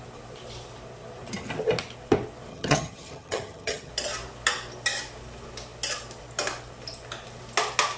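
Metal spoon stirring sliced onion and garlic in a nonstick frying pan: irregular scrapes and taps of metal on the pan, starting about one and a half seconds in, over a steady low hum.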